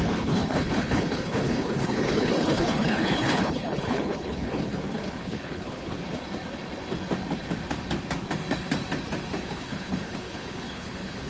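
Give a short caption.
Empty coal hopper cars of a freight train rolling past close by.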